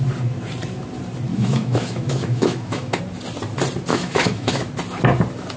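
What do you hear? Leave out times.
Tarot cards being shuffled by hand.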